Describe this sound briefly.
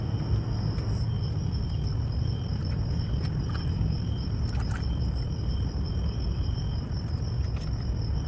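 Motor oil being poured from a plastic jug through a funnel into the engine's oil filler, faint under a steady high-pitched trill and a low hum.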